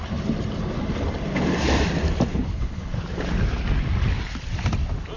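Wind buffeting the microphone over choppy water, with waves lapping and splashing against a small boat's hull.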